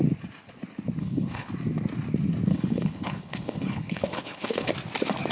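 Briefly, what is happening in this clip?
Hoofbeats of a ridden horse on a dirt round pen.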